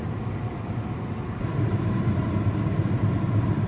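Steady low machine-like hum with a noisy hiss over it, a little louder from about two seconds in.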